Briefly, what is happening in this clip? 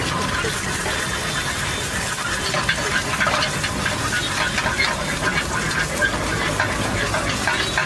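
Eggs sizzling as they fry in a small pan over a gas flame, with a metal spatula clinking and scraping against the pan in many quick, irregular ticks.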